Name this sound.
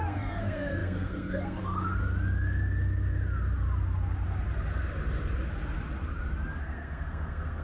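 siren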